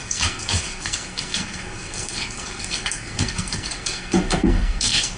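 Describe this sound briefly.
Water splashing and dripping in a bathroom while a soaking-wet toy poodle's coat is washed by hand.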